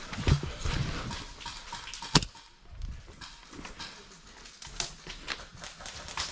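Footsteps of a player moving over the ground, uneven low thumps with crackling of gear and ground cover, and one sharp click about two and a half seconds in.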